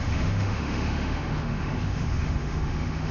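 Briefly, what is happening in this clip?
Case 580 Super M backhoe's four-cylinder diesel engine running steadily as the machine drives along, heard from inside the cab. A few light knocks and rattles come through now and then.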